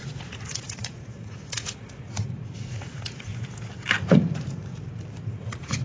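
Foil booster-pack wrappers crinkling and rustling faintly in scattered short bursts as the packs are handled and set down in stacks, a little louder about four seconds in.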